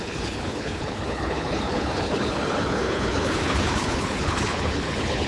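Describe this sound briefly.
Freight train cars rolling past on the near track: steel wheels clicking steadily over the rail joints in a clickety-clack, with the continuous noise of the passing cars.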